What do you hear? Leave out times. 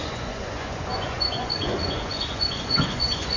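Birds singing in the quiet.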